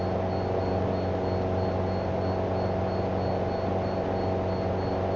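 Single-engine light aircraft's piston engine and propeller running steadily at takeoff power, heard inside the cockpit as a constant drone that does not change in pitch.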